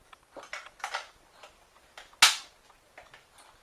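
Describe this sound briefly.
A few sharp plastic clicks and knocks from handling a handheld DT-1130 EMF meter and its 9-volt battery.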